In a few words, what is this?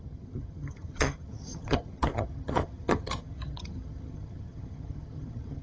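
bottle cap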